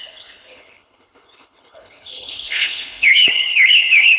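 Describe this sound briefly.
Songbirds singing.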